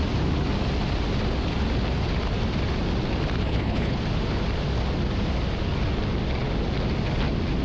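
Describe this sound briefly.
Steady rush of wind over a wing-mounted microphone on a BRM Citius ultralight aeroplane, with its engine and propeller running underneath, through the final approach and landing.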